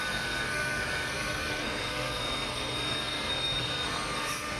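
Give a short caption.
Thermwood M-90 five-axis CNC router's spindle running at speed with a small end mill cutting MDF: a steady, loud rushing noise with a constant high-pitched whine.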